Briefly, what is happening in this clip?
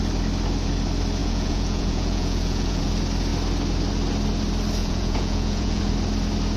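Multicrop thresher running steadily under load while threshing mustard: a loud, continuous machine drone with a steady low hum.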